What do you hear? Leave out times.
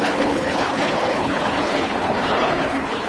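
Airbus A220-300 jetliner flying past, the engines running with a dense rushing noise.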